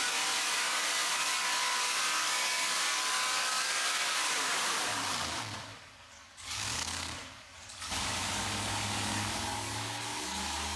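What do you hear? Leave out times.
A 489 cubic inch naturally aspirated oval-port big-block Chevrolet V8 with a solid-roller cam is running hard on an engine dyno through open long-tube headers, held at high rpm.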